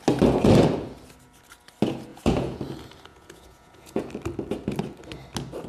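Knocks and clicks of a plastic steering-wheel center pad being handled and pried apart on a table. A heavy knock comes about half a second in, two lighter knocks follow, and then a quick run of small clicks and taps.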